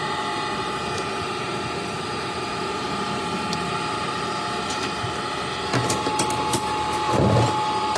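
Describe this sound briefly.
Steel screwdriver scraping and prying an old seal out of a hydraulic jack's steel cylinder housing.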